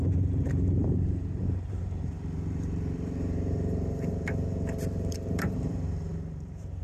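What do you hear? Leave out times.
Kenworth T660 semi truck's diesel engine idling steadily.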